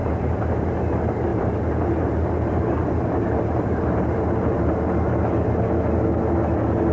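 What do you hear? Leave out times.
Diesel freight locomotives approaching, their engine drone growing steadily louder.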